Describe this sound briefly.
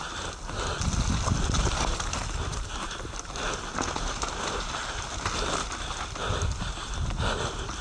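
Mountain bike descending a dirt forest trail at speed: tyres rolling and scrabbling over soil and roots, the bike's chain and frame rattling over bumps, with low wind rumble on the camera microphone.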